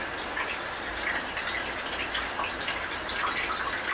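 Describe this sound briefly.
Water poured from a glass carafe into the KitchenAid KCM08OB coffee maker's resealed water reservoir to test it.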